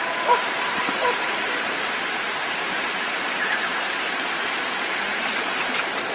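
A river flowing steadily: an even rush of water. A few faint short calls sound about half a second in, and a couple of light clicks come near the end.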